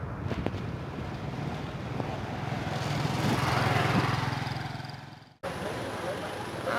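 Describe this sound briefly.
Riding a rattly rental bicycle: wind on the microphone with scattered knocks and clatter from the bike over the road.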